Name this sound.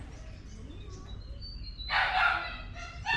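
dog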